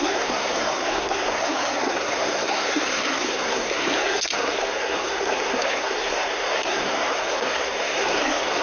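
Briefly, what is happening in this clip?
Shallow mountain stream running over rocks, a steady rushing of water. A handful of short, sharp clicks stand out from it now and then.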